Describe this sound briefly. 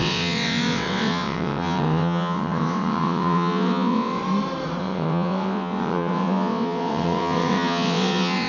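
Several radio-controlled cars racing together, their motors whining and rising and falling in pitch as they speed up and slow down around the track.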